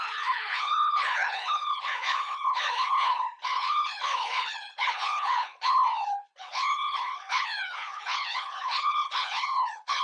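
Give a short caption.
Puppies whining and crying in a long, nearly unbroken run of high, wavering calls: pleading cries for attention.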